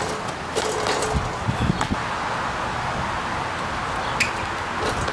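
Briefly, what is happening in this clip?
A basketball bouncing on an outdoor hard court.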